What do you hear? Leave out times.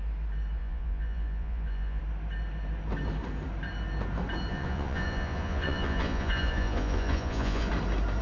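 Double-stack container freight train.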